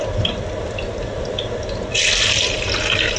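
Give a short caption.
Chopped garlic and onion frying in oil in a pan: a steady sizzle with many small crackles and pops of spitting oil.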